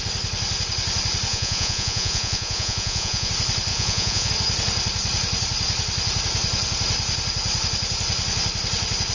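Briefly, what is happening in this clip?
The 13 HP gas engine of a homemade bandsaw mill running steadily while the head is not cutting.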